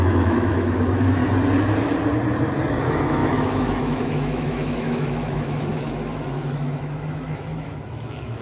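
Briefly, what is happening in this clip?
A field of asphalt modified race cars with V8 engines running around the oval together. The engine noise is loud and steady, swelling and fading as the pack goes by.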